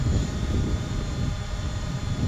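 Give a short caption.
DJI Mavic Pro quadcopter's propellers whining steadily as it hovers low.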